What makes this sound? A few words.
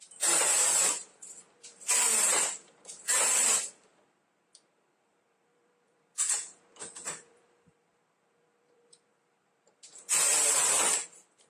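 knitting machine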